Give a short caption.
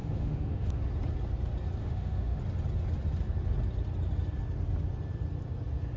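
Bus engine and tyre noise heard from inside the passenger cabin while the bus is moving: a steady low rumble.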